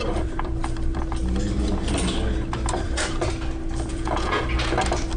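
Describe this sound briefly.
Needle-nose pliers gripping and twisting copper ground wire inside a metal electrical box: irregular metallic clicks, clinks and scrapes of tool and wire against the steel box, over a steady low hum.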